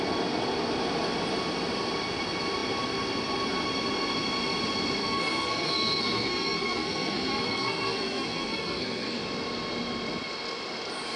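DB class 147 (Bombardier TRAXX AC3) electric locomotive passing close by with its double-deck coaches: a steady rail rumble with several steady high-pitched whine tones over it. A brief squeal comes about six seconds in, and the sound eases off a little near the end as the coaches roll past.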